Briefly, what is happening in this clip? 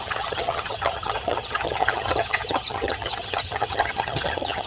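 Piglets, Muscovy ducks and chickens eating together at a feed trough: a dense, steady clatter of chomping, slurping and pecking with scattered animal calls.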